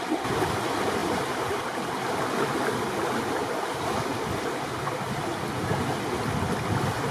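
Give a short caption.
Fast-flowing river rushing and rippling over shallow riffles, a steady wash of water.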